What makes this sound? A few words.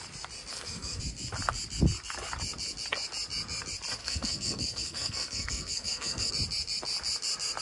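cicada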